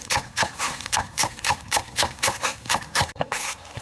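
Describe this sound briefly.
Cleaver chopping green onions on a thick round wooden chopping block.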